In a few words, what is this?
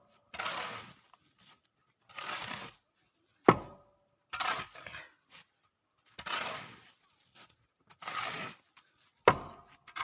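snow shovel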